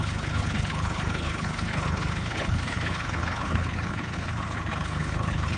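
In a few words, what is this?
tractor engine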